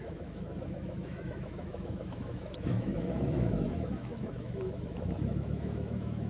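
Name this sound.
engine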